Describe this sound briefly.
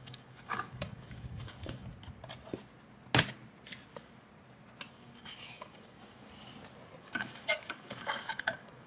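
Soft handling sounds of a cardboard shipping box being opened: packing tape peeled and torn from the flaps, with scattered scrapes and taps of fingers and nails on cardboard.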